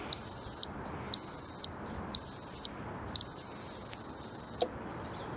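Model rocket launch controller's warning buzzer beeping about once a second, then sounding one long steady tone that cuts off, warning that someone is trying to launch. A faint click follows near the end.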